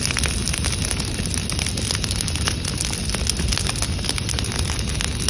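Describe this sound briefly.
Brush-pile campfire of dry branches and logs burning, crackling continuously with scattered sharp pops over a steady low rumble.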